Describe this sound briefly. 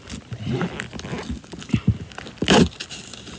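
Cardboard shipping box and its wrapping being pulled and pried at by hand to get it open: irregular rustles, scrapes and knocks.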